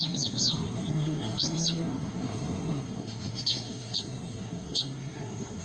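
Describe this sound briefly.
White-headed munia singing.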